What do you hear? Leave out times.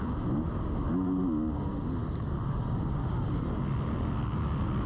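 Motocross bike engine heard close up from the bike itself, racing round a dirt track. The revs rise and fall again and again as the rider accelerates, shifts and backs off through the corners.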